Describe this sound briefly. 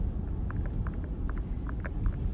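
Car cabin road noise on a wet road: a steady low rumble, with raindrops tapping on the windshield and roof as many small irregular ticks.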